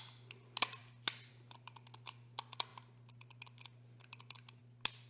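A 10mm 1911 pistol's action being worked by hand in a function test: sharp metallic snaps of the slide and hammer, a few loud ones with a quick run of lighter clicks between them. A faint steady hum sits underneath.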